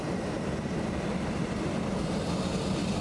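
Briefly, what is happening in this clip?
Hot air balloon's propane burner firing overhead.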